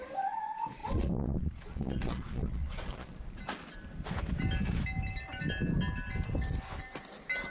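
A flock of chickens clucking and calling, with many short, high calls overlapping from about one and a half seconds in, over a continuous low noise.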